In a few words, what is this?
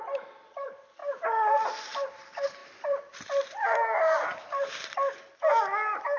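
dog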